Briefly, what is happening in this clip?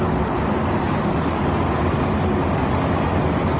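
Steady hum of road traffic on a multi-lane highway below, with passing cars and trucks blended into one continuous noise.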